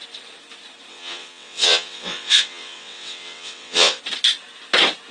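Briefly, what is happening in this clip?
Manual staple gun firing staples through a vinyl seat cover.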